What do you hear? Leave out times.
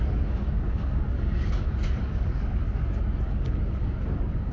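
Harbour ambience: a steady low machinery and traffic rumble with a faint constant hum, and a few light clanks scattered through it.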